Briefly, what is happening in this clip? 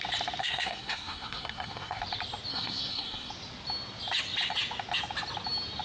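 A squirrel chattering its scolding alarm call.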